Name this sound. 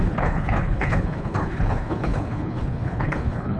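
footsteps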